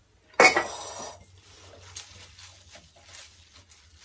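A small glass jar knocked down onto a stone worktop about half a second in, then wooden salad servers tossing dressed lettuce in a bowl: faint, irregular rustling of leaves and light taps of wood.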